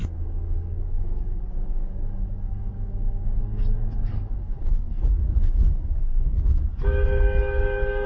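Low, steady road and engine rumble of a car driving on a snowy road, recorded by its dash cam. Near the end, a car horn sounds one steady blast of about a second and a half.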